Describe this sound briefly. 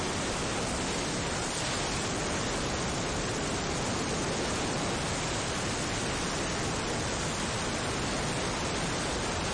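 Loud, steady rushing noise with no pitch or rhythm, the sound of an aircraft in flight recording aerial footage.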